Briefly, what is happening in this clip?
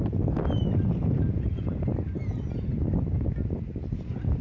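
Wind buffeting the microphone: a steady low rumble that swells and fades, with scattered small knocks and clicks.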